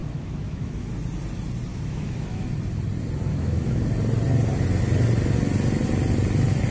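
A low, steady engine rumble from a motor vehicle, getting louder about four seconds in.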